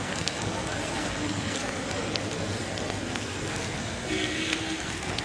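Steady rain falling on a wet paved road and trees, an even hiss.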